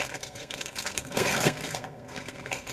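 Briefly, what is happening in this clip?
Two sharp knocks.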